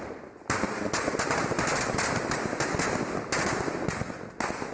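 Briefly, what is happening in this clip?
A ring of bijli firecrackers set off on a circle of black powder.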